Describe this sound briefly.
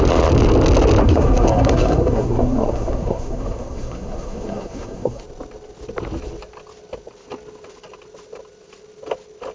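Failing Mitsubishi 6A13 V6 engine heard from inside the car, running with a dense knocking rattle and clatter.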